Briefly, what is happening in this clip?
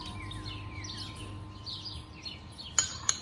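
Small birds chirping on and on in short, quick falling notes.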